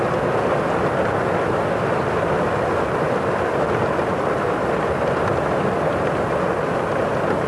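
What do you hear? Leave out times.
Steady rain falling on foliage: a dense, even, muffled hiss with no single drops standing out.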